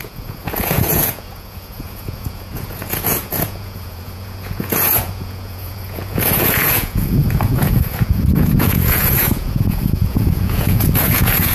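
Brown paper bag being torn and shredded by a golden retriever: short sharp rips of paper every second or two, with crinkling and crumpling between them. The rustling and tearing get denser and fuller in the second half as the dog tugs and paws at the bag.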